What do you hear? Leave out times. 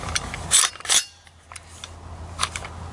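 Sharp metallic clacks of an AR-57 rifle being handled.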